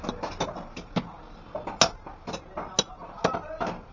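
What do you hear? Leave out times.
Heavy meat cleaver chopping through goat legs on a wooden chopping block.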